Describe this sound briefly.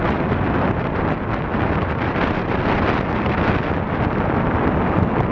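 Airflow rushing over a tandem hang glider in flight, buffeting the microphone as a steady, loud wind rush.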